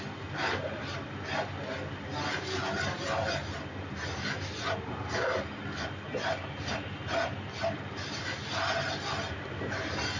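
A spatula scraping and stirring across a non-stick wok, an irregular run of rubbing strokes, one stronger stroke about five seconds in. Flour is being lightly roasted in butter for a sauce base, stirred so it does not colour.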